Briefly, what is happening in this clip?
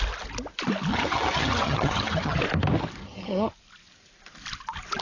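Noise aboard a small fishing boat at sea.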